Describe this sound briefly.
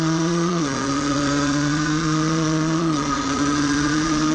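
Aprilia 50cc moped's single-cylinder two-stroke engine pulling under throttle with an aftermarket exhaust.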